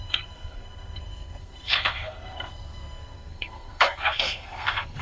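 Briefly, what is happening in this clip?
Sheets of paper rustling as they are handled and turned, in a few short bursts, over a low steady hum.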